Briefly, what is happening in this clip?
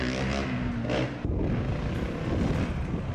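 Honda CRF four-stroke dirt bike revving hard as it rides along the street, its engine note rising and falling again and again through the gears.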